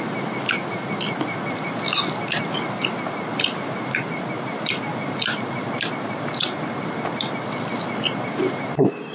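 Wood cooking fire crackling: sharp, irregular pops over a steady hiss. A single dull thump about nine seconds in is the loudest sound.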